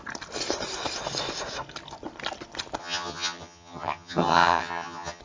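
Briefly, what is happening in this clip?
Close-miked eating of thick, saucy noodles: several long wet slurps as the noodles are sucked in, between them chewing and lip smacks.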